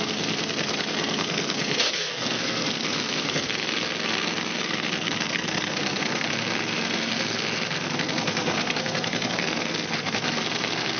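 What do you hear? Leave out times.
Twin-engine dragster's two nitro-burning engines, running on 75% nitromethane, being started.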